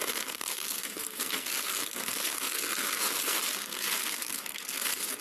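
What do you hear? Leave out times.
Clear polyethylene bag of monitor cables crinkling continuously as it is handled and slit open with a box cutter.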